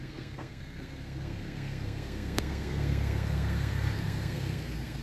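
Low rumble of a car passing by, building up, holding for a second or two and fading away, with a single sharp click near the middle.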